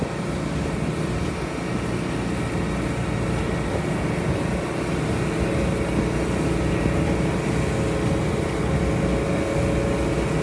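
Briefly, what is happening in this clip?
Motorboat's outboard engine running steadily at speed while towing a water skier, over a constant rush of wind and water.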